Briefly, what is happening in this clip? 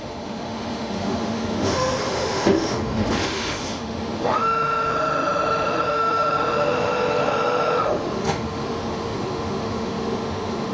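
Johnford HMC500 horizontal machining centre running with a steady hum and two bursts of hiss.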